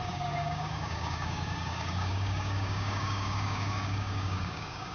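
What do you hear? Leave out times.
Ram 1500's Hemi V8 engine working at low speed as the truck crawls over rocks, its revs rising and falling. A whine glides slowly up and down in pitch over the engine.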